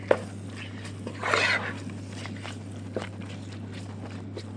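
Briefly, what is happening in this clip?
A wooden spoon stirring pieces of chicken in a hot pan.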